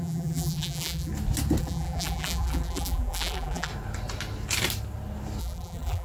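Match Attax trading cards slid and pressed into the clear plastic pockets of a card binder: a scattered string of faint crinkles and small clicks from the plastic sleeves over a low steady hum.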